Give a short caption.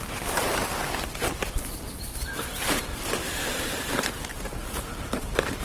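A large sheet of birch bark crackling and rustling as it is rolled up by hand, with a steady run of small crackles and scrapes.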